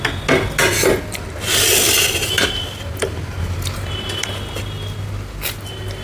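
Close-miked eating of ripe mangoes: wet mouth sounds of biting and sucking the fruit, with a short hissing slurp about two seconds in and scattered clicks and light knocks as mangoes are set down on steel plates.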